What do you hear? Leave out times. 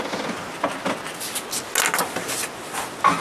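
Light clicks and knocks of a wooden trim strip being handled and set against the edge of a plywood tabletop.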